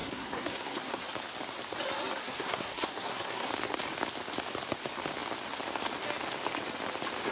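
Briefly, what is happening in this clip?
Heavy rain pattering, with many drops dripping and splashing, heard from inside a thatched hut whose soaked straw roof is giving way.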